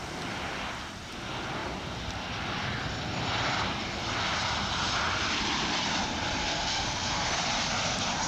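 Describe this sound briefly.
Boeing 737-800 airliner on final approach.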